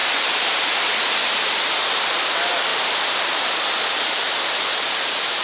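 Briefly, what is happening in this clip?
Steady rush of water pouring over a creek waterfall, a loud, even roar of whitewater.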